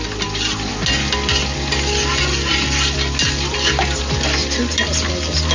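Metal spoon stirring a thick honey mustard sauce in a white ceramic dish, with scattered clinks and scrapes of the spoon against the dish over a steady sizzle of frying. A low hum starts about a second in.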